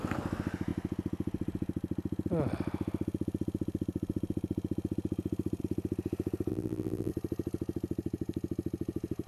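Sinnis Blade X trail bike's single-cylinder engine idling in neutral, a steady, fast, even putter. A short rise and fall in pitch cuts across it about two and a half seconds in, and a brief voice-like sound comes near the end.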